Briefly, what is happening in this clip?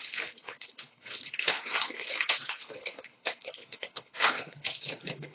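Hockey card pack wrapper crinkling and tearing as it is opened by hand.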